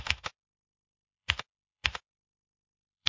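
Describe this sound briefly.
Computer keyboard keys being tapped in short irregular clusters of two or three clicks, with silence between them.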